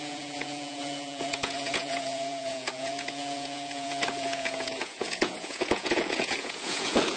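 A chainsaw runs at a steady pitch, cutting into the trunk of an uprooted tree, and cuts off about four and a half seconds in. Loud cracking and splintering of wood follow as the cut trunk gives way and the root plate starts to move.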